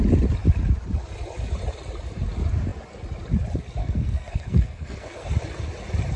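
Wind buffeting the microphone in uneven gusts over the wash of water along a small sailboat's hull under sail.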